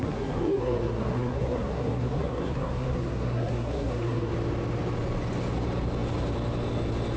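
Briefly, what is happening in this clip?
Interior ride noise of a 2003 New Flyer DE40LF diesel-electric hybrid bus: the Cummins ISB diesel running with a steady low hum under the whine of the Allison EP40 hybrid drive.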